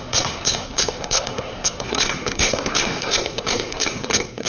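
Ratchet wrench with a 13 mm socket clicking as the drive-wheel bolts of a power wheelchair are backed out: a string of sharp metallic clicks, about three a second.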